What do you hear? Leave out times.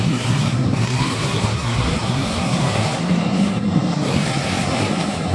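Engines of several six- and eight-cylinder demolition derby cars revving hard, their pitch rising and falling, with a few sharp bangs from the cars hitting one another.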